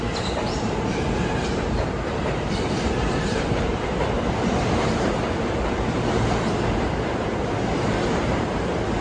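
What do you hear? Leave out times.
R160B subway train with Alstom propulsion running past the platform. Its steel wheels give a steady loud rumble on the rails, clattering over the rail joints.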